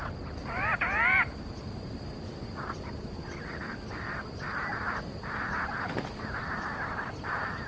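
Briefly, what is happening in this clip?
Outdoor animal calls, probably birds.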